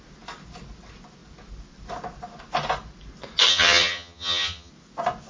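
Handling noise from taking the bottom panel off a Creality Ender 5 3D printer: a few light clicks, then a loud scrape about three and a half seconds in and a knock near the end.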